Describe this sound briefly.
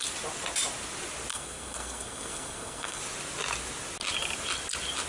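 A person biting and chewing food, most likely a crisp piece of raw green vegetable dipped in sauce: a scatter of short, crisp crunches and mouth clicks.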